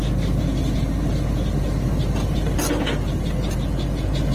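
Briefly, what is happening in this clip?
Cat 320D hydraulic excavator's diesel engine running steadily with a deep rumble, as its screening bucket works the soil.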